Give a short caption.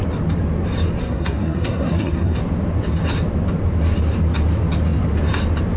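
Dry, raw broken vermicelli rustling and crackling faintly as a hand sprinkles it over an egg-dipped kebab patty and presses it on, with scattered light ticks. A steady low hum runs underneath.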